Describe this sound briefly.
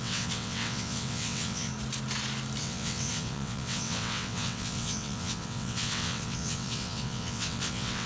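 Hands crushing and crumbling dry, gritty clumps of soil, with many irregular crunches and crackles. A steady low hum runs underneath.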